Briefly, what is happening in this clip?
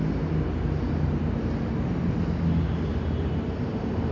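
A steady low mechanical drone, like a running engine or motor, over a broad rumble.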